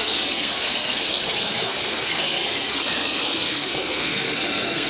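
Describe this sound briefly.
Wing-mounted turbofan jet engines of a US military transport plane running loud and steady as it moves along the runway.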